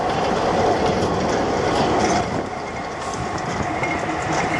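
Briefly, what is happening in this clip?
Diesel freight locomotive passing close by at low speed: engine running, with wheels clacking over rail joints and squealing.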